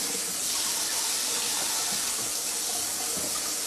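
Kitchen tap running steadily into a sink.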